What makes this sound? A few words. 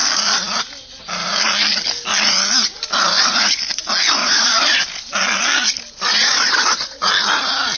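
dog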